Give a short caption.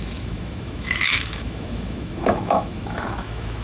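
Hands handling and opening small plastic slime and glitter containers: scattered brief rustling, scraping and peeling sounds, about eight of them, with quiet in between.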